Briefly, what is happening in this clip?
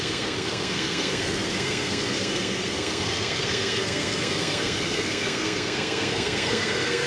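EP2D electric multiple unit approaching and passing close by.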